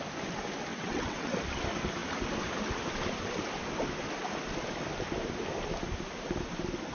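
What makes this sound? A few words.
stream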